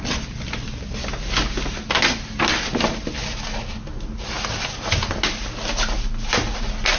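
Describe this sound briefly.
Large printed paper poster rustling and crinkling as it is folded up by hand, in irregular bursts of rubbing and crackling paper.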